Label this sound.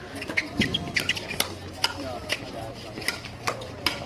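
pickleball paddle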